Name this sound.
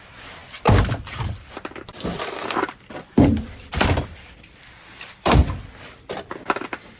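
firewood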